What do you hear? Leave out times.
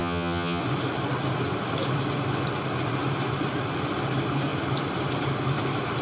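Steady ambient rain hiss mixed with a crackling wood fire, small pops scattered irregularly throughout.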